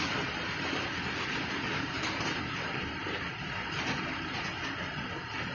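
Steady rain, an even hiss with no distinct drops or knocks.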